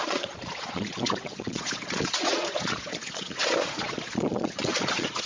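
Irregular splashing and slapping of water as fish thrash in a cast net in shallow water.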